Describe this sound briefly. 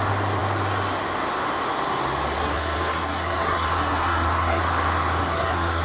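Airbus A380 on final approach, its four Rolls-Royce Trent 900 turbofans heard at a distance as a steady, even rush of jet noise.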